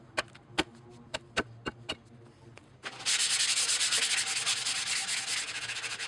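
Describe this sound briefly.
Broad axe hewing a log.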